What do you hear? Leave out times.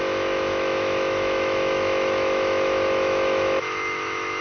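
Refrigerator compressor, rebuilt as a homemade air compressor, running with a steady motor hum as it pumps up its tank.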